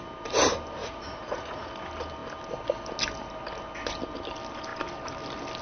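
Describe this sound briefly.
A fork mixing saucy palabok noodles on a plate: wet, sticky squelches and scattered clicks of the fork against the plate, over a faint steady hum.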